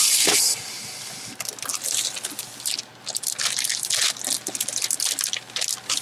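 Clear plastic bag crinkling and rustling irregularly as gloved hands handle the jersey inside it. A short hiss and a click at the start, then a moment's quiet before the crinkling begins.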